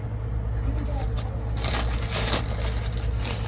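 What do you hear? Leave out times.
Thin clear plastic bag crinkling and being torn open by hand.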